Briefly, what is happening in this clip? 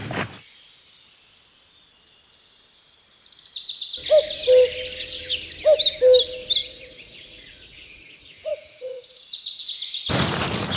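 Woodland birdsong.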